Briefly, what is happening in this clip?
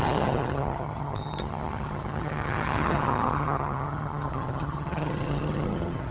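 Road traffic.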